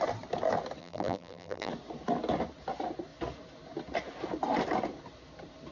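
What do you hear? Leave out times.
Irregular knocks and clattering of plastic toys being handled and moved.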